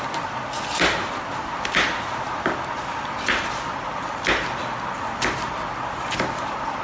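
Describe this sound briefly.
Chef's knife slicing a green chili into rings on a plastic cutting board.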